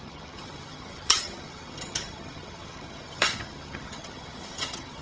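Hog ring pliers crimping hog rings onto a seat cover's listing wire: four short sharp clicks over a low steady background, the loudest about a second in and about three and a half seconds in.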